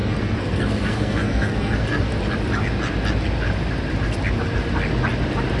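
A flock of mallard ducks quacking in many short, repeated calls over a steady low rumble.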